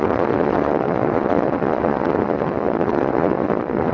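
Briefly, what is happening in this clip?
Steady wind rush buffeting the microphone of a camera mounted on a touring motorcycle riding at road speed, mixed with engine and tyre noise.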